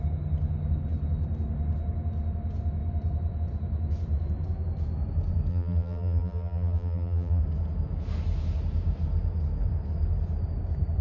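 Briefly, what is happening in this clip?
Diesel locomotives running in a rail yard.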